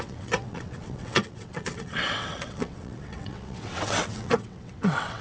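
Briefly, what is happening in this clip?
Irregular small metallic clicks, taps and scrapes of pan bolts being threaded by hand into a Jeep 44RE automatic transmission's oil pan. A steady low hum runs underneath, with a few breaths.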